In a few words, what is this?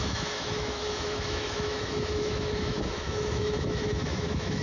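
jet engine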